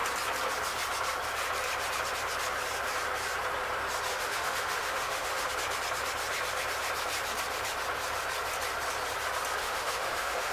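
A brass-bristled wire brush scrubbing back and forth over a perforated sheet-metal radiator guard, scraping dirt out of the holes. The strokes come fast and continuous, with a brief pause about three seconds in.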